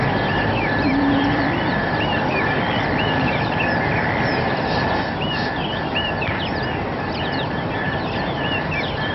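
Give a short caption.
Outdoor nature ambience: many birds chirping in short calls over a steady high drone and background hiss.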